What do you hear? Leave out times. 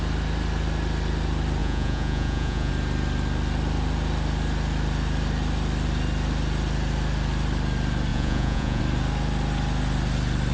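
Hud-Son Oscar 336 portable bandsaw mill's small gas engine idling.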